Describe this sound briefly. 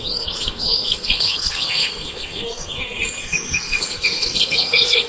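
Songbirds singing.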